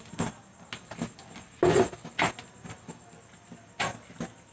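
Scattered soft taps and clicks at a simmering pot of soup as kangkong (water spinach) stalks are put in, with the loudest about one and a half seconds in.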